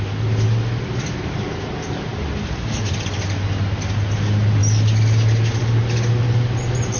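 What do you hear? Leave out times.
Ruby-throated hummingbirds hovering at a feeder: a low buzzing wing hum that swells and fades as they come and go, with short high squeaky chip calls, over a light patter of rain.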